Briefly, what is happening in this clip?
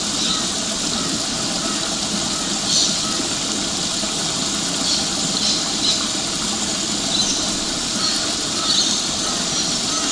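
Babbling creek: a small cascade of water running over rocks into a pool, a steady wash of flowing water.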